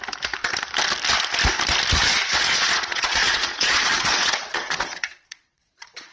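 Clear plastic blister packaging crinkling and crackling as hands work an action figure free of it, a dense run of small crackles that stops abruptly about five seconds in, followed by a few faint clicks.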